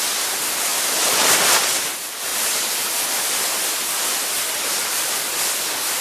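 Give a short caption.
Skis sliding over snow.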